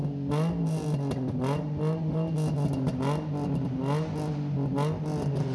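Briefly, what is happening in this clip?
Nissan 350Z's 3.5-litre V6 being revved through a loud aftermarket dual exhaust.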